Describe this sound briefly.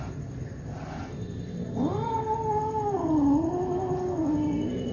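A cat meowing in long, drawn-out calls.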